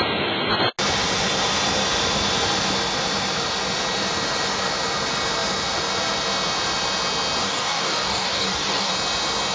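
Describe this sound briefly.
Steady jet engine noise heard from inside a fighter cockpit, a rushing roar with a high turbine whine.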